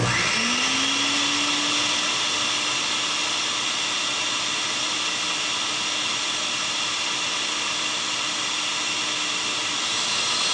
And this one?
Sound effects > Other mechanisms, engines, machines
A blender with a mechanical noise, vibrations, and buzzing, its blades spinning rapidly powered by the motor.